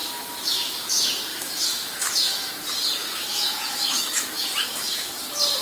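Small birds chirping: a steady run of high, quick chirps that fall in pitch, about two a second, over a faint background chorus.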